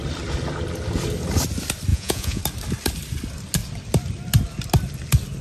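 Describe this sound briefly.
A stone pestle pounding peppercorns in a stone mortar.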